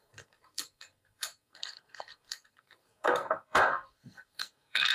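Casino chips clicking against each other as they are gathered and stacked by hand. Scattered light clicks, then a louder clatter about three seconds in.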